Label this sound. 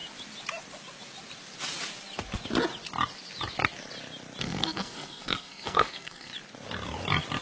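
pig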